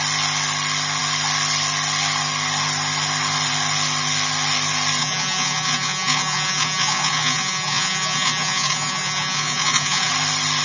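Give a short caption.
Hot-air rework station blowing a steady hiss of air over the motherboard to desolder a surface-mount chip.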